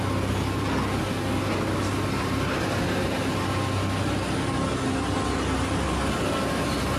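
Steady low drone of heavy construction machinery running inside a railway tunnel under construction, a continuous engine-like hum with no distinct bangs or knocks.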